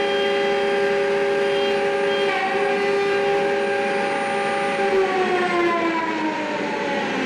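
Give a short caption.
Plunge router running at speed with a steady high whine while routing wood.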